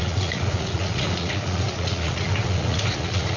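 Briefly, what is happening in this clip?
Fish steaks sizzling in hot oil in a frying pan, turned with metal tongs.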